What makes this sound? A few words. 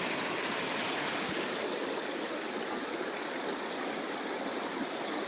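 stream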